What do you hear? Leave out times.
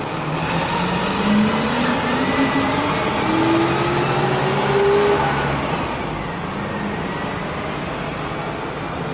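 Flatbed tow truck's engine pulling away and accelerating.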